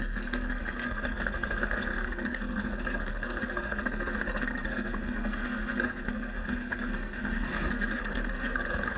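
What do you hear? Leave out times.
Panzer I tank's engine running steadily, heard loud and droning from inside the hull.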